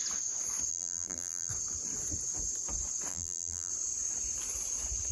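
Steady high-pitched insect chorus in a summer field, with a quick pulsed trill near the start. Faint low thumps and rustles of footsteps through the vegetation run underneath.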